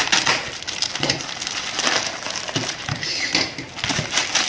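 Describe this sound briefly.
Clear plastic bag crinkling and rustling as it is slit with a utility knife and pulled open, with irregular crackles and small clicks throughout.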